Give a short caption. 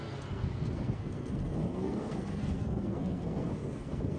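Suzuki sportbike engine revving up and down over and over in short throttle bursts, its pitch rising and falling as the bike accelerates and slows through tight turns between cones.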